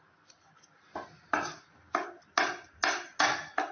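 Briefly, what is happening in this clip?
Steel spatula scraping and clinking against a stainless steel pan while stirring water chestnut flour roasting in ghee.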